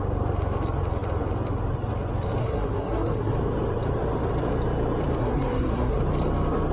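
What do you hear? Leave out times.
Motorcycle engine running under way, mixed with wind and road noise.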